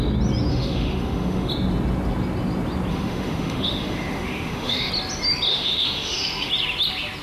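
Birds calling in short, high, falling chirps that come thicker and faster in the second half, over a steady low background rumble.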